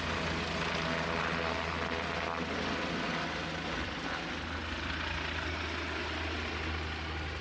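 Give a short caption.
Leonardo AW169 twin-turbine helicopter lifting off and climbing away: continuous rotor noise with a steady high turbine whine.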